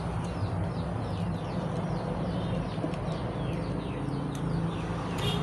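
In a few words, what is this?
bird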